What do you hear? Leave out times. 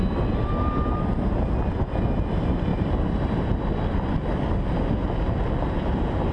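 Steady loud wind rumble on the microphone of a camera riding on a moving golf cart, mixed with the cart's running noise.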